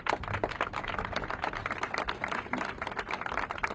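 Audience applauding: many hand claps in a dense, steady run.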